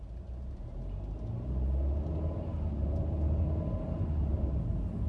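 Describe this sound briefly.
Car engine and road rumble heard from inside the cabin. It is quiet at a standstill.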